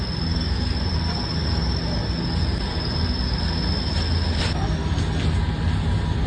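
Steady low mechanical rumble with a thin, high whine on top that cuts off about four and a half seconds in.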